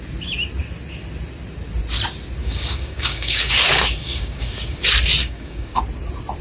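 Dry grass of a nest rustling in several short scratchy bursts, the loudest about three and a half seconds in.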